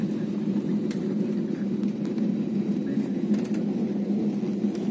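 Steady low rumble of an airliner's jet engines and air heard from inside the passenger cabin, with a few faint clicks.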